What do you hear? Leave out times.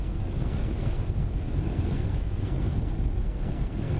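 Heavy rain pounding a moving car, mixed with tyre spray and road noise on a waterlogged highway, heard from inside the car as a loud, steady rush.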